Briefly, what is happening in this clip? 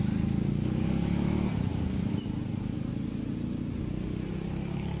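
Road traffic engines, cars and motorcycles, running and moving off at a level crossing.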